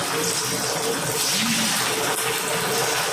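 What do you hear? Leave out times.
Beaten eggs sizzling in hot oil in a steel kadai, a steady hiss that swells and fades as they cook. A flat steel spatula scrapes and clicks against the pan.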